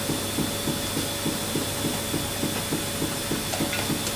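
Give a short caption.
Model Stirling hot-air engine running steadily.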